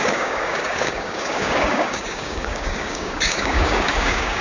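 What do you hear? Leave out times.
Wind buffeting the microphone in gusts over the steady wash of small lake waves on a sandy shore.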